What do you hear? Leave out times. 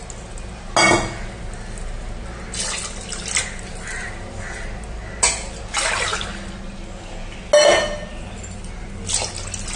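Water poured from a tumbler into an aluminium pressure cooker of chicken masala, splashing into the liquid in several short, separate pours.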